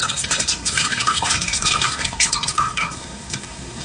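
Tamarind water dripping and trickling from a glass bowl into a stainless steel saucepan: faint little splashes and droplet pings that die away about three seconds in.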